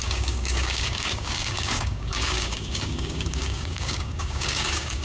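Silk cotton saree fabric rustling as it is handled and folded, in a run of irregular soft swishes and crinkles.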